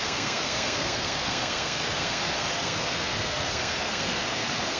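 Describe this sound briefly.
A tall, narrow waterfall dropping into a pool at the foot of a rock gorge: a loud, steady rush of falling water.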